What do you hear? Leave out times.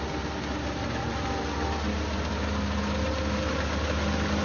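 Kubota ER-470 rice combine harvester running steadily while cutting and threshing standing rice.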